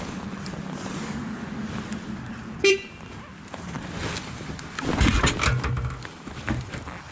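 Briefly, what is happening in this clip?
A few handling clicks and knocks.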